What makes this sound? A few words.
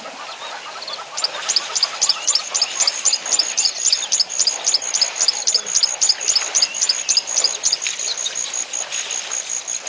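animal calls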